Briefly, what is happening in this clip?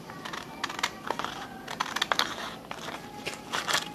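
Scissors cutting through folded colored origami paper: irregular crisp snips, with the paper rustling and crinkling as it is handled.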